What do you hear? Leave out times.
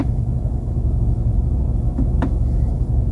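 BMW 116i (F40) 1.5-litre three-cylinder petrol engine idling, heard from inside the cabin as a steady low rumble.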